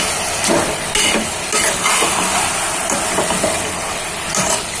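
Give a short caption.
Raw mutton boti (tripe and intestines) sizzling in onion-tomato masala in a pressure cooker as it is stirred, with a metal spoon scraping and knocking against the pot now and then. The sizzle slowly dies down.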